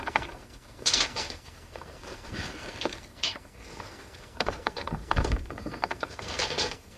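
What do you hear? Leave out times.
Scattered rustling and handling noises from someone moving about while measuring with a tape measure.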